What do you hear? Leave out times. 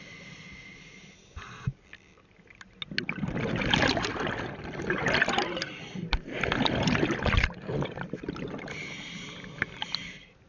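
A scuba diver breathing underwater.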